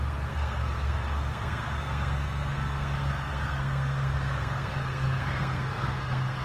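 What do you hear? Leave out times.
Ryobi corded heat gun running steadily, its fan blowing hot air to soften sun-baked protective film on stainless steel.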